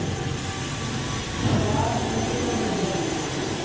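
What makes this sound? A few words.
work site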